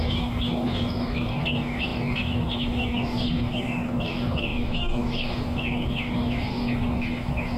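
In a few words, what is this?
birds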